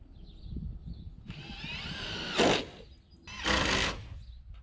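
Power drill run twice: a run of about a second that rises in pitch, then a shorter one. It is driving screws into wooden siding boards.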